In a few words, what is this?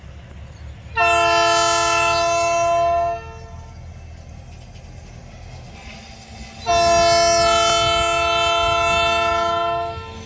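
locomotive horn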